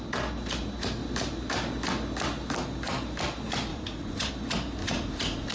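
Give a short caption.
Tarot deck being overhand-shuffled.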